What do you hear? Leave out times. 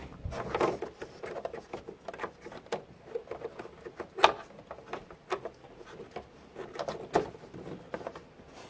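Scattered light clicks, knocks and rustles of hands handling plastic grille trim and sensor wiring under a car, close to the microphone.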